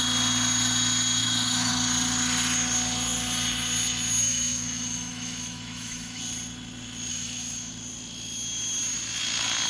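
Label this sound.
RC helicopter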